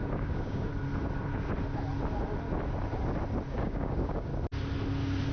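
Outboard motor of a small fishing skiff running steadily underway, with wind buffeting the microphone and water rushing past the hull. The sound breaks off for an instant about two-thirds of the way through.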